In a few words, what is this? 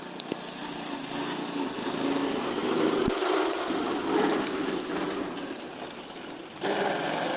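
snowmobile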